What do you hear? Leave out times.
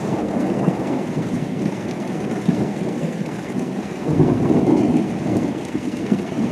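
Thunder over steady rain.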